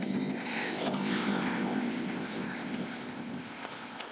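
Steady rain on a flooded road, with a low rumble underneath, a little louder in the first two or three seconds.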